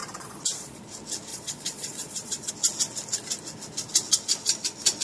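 Hand-twisted seasoning grinder grinding over the apples: a fast, even run of ratcheting clicks, about five or six a second, starting about a second in after a single sharp click.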